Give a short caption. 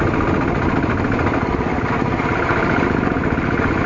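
Royal Enfield single-cylinder motorcycle engine running steadily under way.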